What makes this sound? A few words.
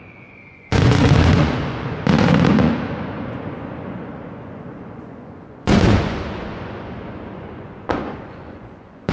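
fireworks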